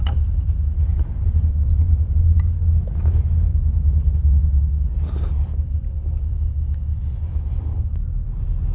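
A steady low background rumble, with a few faint metallic clicks and scrapes as a screwdriver turns a small screw in the steel breech end of a side-by-side shotgun's barrels.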